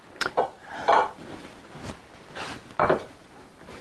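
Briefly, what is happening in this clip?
A spatula knocking and scraping in an Ozeri frying pan as veggie burger patties are turned: a few short, sharp clatters.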